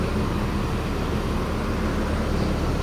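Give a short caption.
Parked coach buses' diesel engines idling, a steady low hum that holds even throughout.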